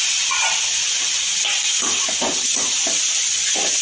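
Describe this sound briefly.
Vegetables sizzling in hot oil in a metal kadai with a steady hiss.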